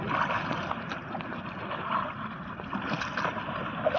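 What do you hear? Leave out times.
Water sloshing and splashing around a small wooden boat being poled along a river, with knocks and clatter on the hull.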